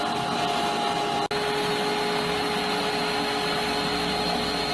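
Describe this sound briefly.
Bosch electric meat grinder's motor running steadily with a whine, as its auger forces soft food out through the grinding plate.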